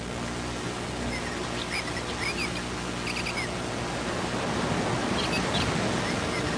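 Steady hiss and low hum from a cheap security camera's recording. Over it come two clusters of short, high chirps, a few quick notes each, one in the first half and one near the end.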